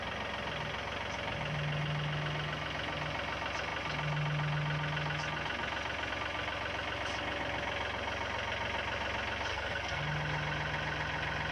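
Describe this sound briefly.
Diesel engine of a 2013 Yanmar V3-6 compact wheel loader running.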